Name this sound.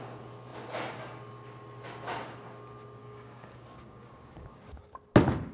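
bowling ball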